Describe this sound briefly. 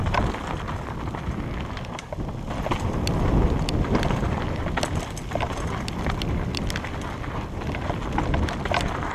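Mountain bike descending a rough, rocky dirt singletrack at speed, heard from a helmet camera: a continuous rush of wind and tyre noise over loose rock and gravel, full of rattles and knocks from the bike.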